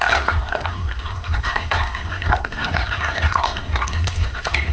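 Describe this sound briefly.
An American Pit Bull Terrier chewing and gnawing a meaty bone: irregular crunches and wet clicks.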